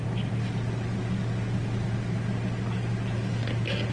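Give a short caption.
Steady low hum of a room machine such as a heating or air unit.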